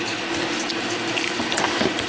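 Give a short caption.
Steady sound of running water, with scattered sharp clicks from box turtles biting pellets and knocking against a plastic feeding plate.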